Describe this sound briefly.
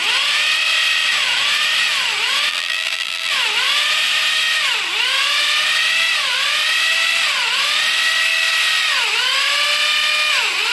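Handheld corded electric drill boring into a wall.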